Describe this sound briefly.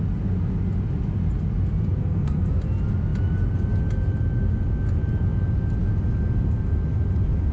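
Inside the cabin of an Airbus A319, its IAE V2500 turbofans spool up to takeoff power.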